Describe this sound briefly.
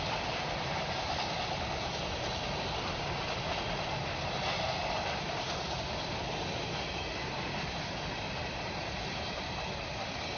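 Empty coal hopper cars of a long CSX freight train rolling past, their steel wheels running on the rails in a steady rumble.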